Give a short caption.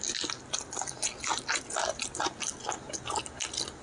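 A person chewing and biting mouthfuls of gulai chicken and rice with petai sambal, eaten by hand: an irregular run of mouth clicks with short lulls between mouthfuls.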